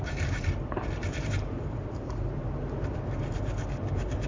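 Stiff brush scrubbing the solvent-wetted solder pads of a phone motherboard, a rapid scratchy rasp of quick short strokes, with a steady low hum underneath.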